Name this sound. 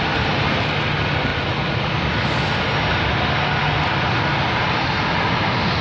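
jet airliner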